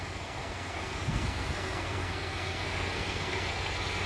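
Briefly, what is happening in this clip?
KiHa 185 diesel railcar idling at a standstill: a steady low engine hum.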